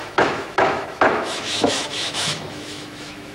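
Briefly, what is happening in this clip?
A hammer driving a nail into wood, about six sharp blows in quick succession.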